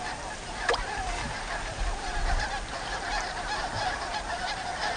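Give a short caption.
A large flock of geese calling all at once: a continuous chorus of many overlapping honks.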